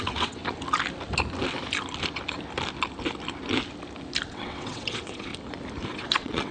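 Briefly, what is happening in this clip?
Close-miked eating sounds: crisp fried chicken coating crunching under repeated bites, with wet chewing in between and many sharp crunches throughout.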